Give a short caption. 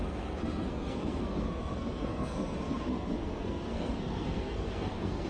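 Underground train running: a steady rumble of wheels on the track.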